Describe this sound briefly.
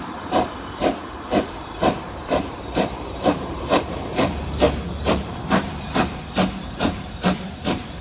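Steam locomotive pulling away: a steady hiss of steam.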